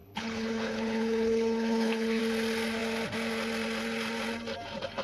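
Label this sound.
blender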